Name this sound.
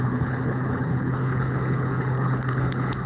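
jet ski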